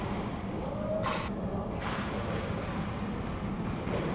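Ice hockey rink ambience: the steady din of an indoor arena, with one short, sharp scrape or knock about a second in.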